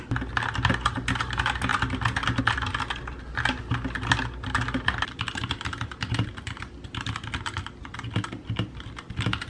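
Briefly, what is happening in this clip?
Fast typing on a Gamdias Hermes E3 60% mechanical keyboard modded with pennies sealed in resin, foam, painter's tape on the PCB and lubed stabilizers, a steady stream of key clacks picked up by a camera's built-in microphone.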